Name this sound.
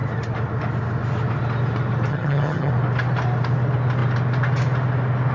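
steam locomotive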